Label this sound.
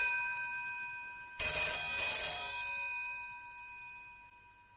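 telephone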